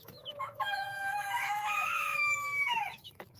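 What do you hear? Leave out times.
Chickens calling.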